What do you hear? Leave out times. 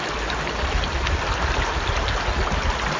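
Creek water running steadily, a soft even rush.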